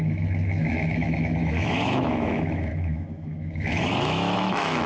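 1974 Chrysler New Yorker's 440 V8 running through its exhaust, heard from the tailpipes. It is revved twice, about two seconds in and again near the end, the second longer, the pitch rising and falling back to idle each time.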